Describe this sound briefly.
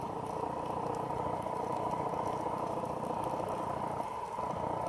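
Underwater sound around a diver breathing on a rebreather.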